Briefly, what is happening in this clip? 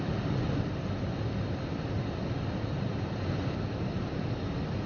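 Steady rushing noise of airflow and engines inside an aircraft cockpit in flight, with a faint high whine over it and no bangs.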